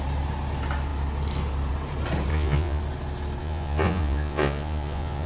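Heavy diesel machinery running steadily with a low engine hum, and a few short knocks and clunks about two and a half to four and a half seconds in.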